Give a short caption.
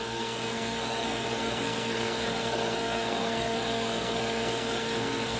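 A table-mounted power woodworking cutter running steadily while boards are pushed past it along the fence.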